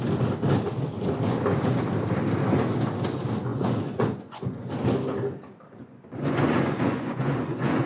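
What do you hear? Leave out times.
Heavy steel rolling tool chest pushed across a concrete floor.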